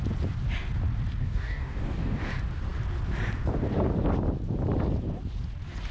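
Wind buffeting the microphone with a loud, gusty low rumble, over footsteps crunching in wet snow about once a second.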